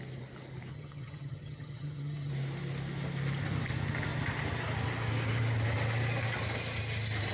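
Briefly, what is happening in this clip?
Etawa goat kids munching banana from a hand.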